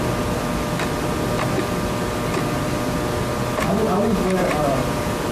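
A handful of faint, irregular small clicks from a hand fibre-optic stripper's jaws as the coating is stripped off a glass fibre bit by bit.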